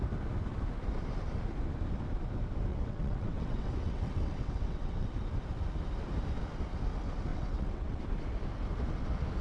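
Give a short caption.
Motorcycle being ridden at speed: a loud, steady rush of wind buffeting the rider's microphone, with the engine running underneath.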